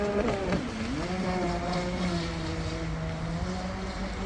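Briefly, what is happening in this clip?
Brushless electric RC speedboat running on a 6S lithium-polymer pack.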